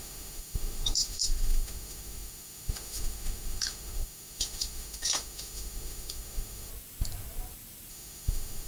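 Irregular sharp clicks and light clinks of small hand tools being picked up and handled on a workbench, between dull low bumps of handling.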